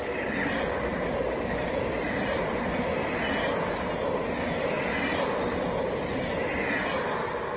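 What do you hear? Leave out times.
Italo high-speed electric train passing close by on the rails.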